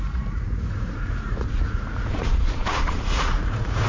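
Footsteps on the lake shore's gravelly sand and stones. A few crunchy steps begin about two and a half seconds in, over a low steady rumble.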